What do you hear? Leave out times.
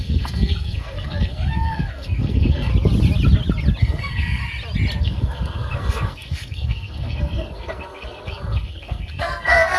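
Chickens clucking and chicks peeping around a feed bowl.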